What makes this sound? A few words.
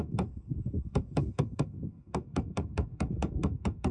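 hammer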